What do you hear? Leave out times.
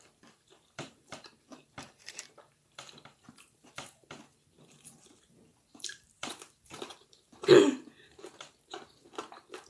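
Close-up chewing and mouth sounds of a person eating a breakfast of scrambled egg, bacon and avocado, with many small clicks and a few louder knocks.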